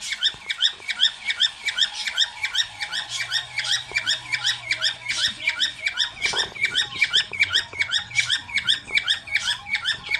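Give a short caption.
Cockatiel "laughing".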